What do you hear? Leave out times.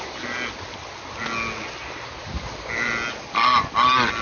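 Farmyard ducks and other waterfowl calling: short honking quacks in scattered clusters.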